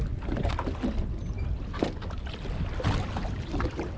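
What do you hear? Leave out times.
Wind buffeting the microphone on a small boat at sea, with water sloshing along the hull and a few short, sharp noises scattered through, as a fish is brought up alongside.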